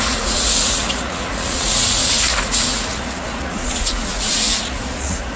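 Sheet of red couplet paper sliding and rustling over a felt mat in several soft, hissing strokes as the calligrapher shifts it along, with a faint click a little over two seconds in, over a low steady hum.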